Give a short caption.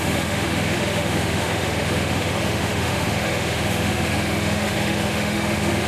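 Large vertical band sawmill running steadily, its drive giving a loud, even machine hum.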